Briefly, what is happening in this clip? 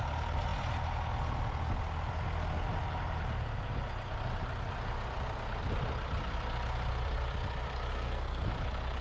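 John Deere 6410 tractor's diesel engine running steadily.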